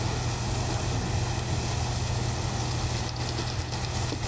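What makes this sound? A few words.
sugarcane harvester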